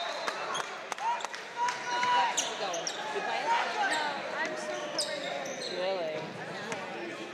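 Gymnasium hubbub: players and spectators calling out over one another in a large echoing hall, with a ball bouncing on the hardwood floor a number of times. A referee's whistle is cut off just as it begins.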